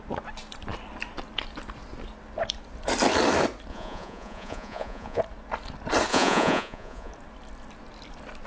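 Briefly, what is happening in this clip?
Close-miked slurping of noodles from a spicy red sauce: about six long, wet slurps spread through, with chewing and small clicks between them.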